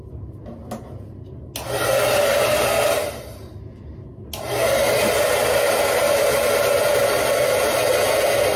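Hand-held Revlon hair dryer starts about one and a half seconds in, runs for a second and a half, and winds down. It starts again about four seconds in and runs steadily as a loud, even blowing noise with a hum to it.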